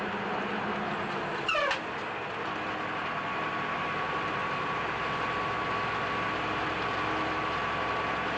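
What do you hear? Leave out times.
Steady motor-vehicle engine and road noise.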